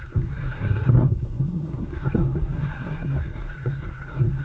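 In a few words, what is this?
rowing boat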